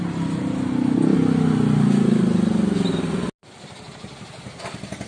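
A motorcycle engine running close by, its pitch rising and falling as it swells to its loudest about one and a half to two and a half seconds in. It cuts off abruptly just before three and a half seconds in, followed by a fainter, uneven pulsing.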